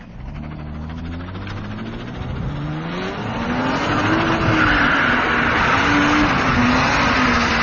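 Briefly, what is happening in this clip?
Car engine being revved up and down repeatedly over a continuous tyre squeal as the car drifts.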